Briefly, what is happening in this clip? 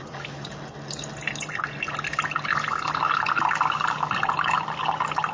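Keurig K-Express Essentials single-serve coffee maker brewing: a steady low machine hum under the splash of a thin stream of coffee pouring into a glass mug.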